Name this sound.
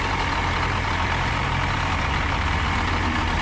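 truck engine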